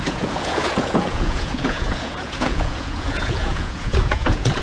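Paddles of a two-person racing canoe pulling through the water with irregular splashing, over wind rumble on the microphone.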